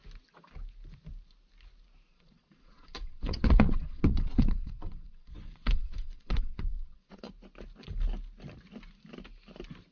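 Water splashing and slapping at the side of a small outrigger fishing boat, with irregular knocks, as a hooked fish is hand-lined up to the surface. The splashing comes thickest in a burst about three seconds in, then breaks into scattered smaller splashes and knocks.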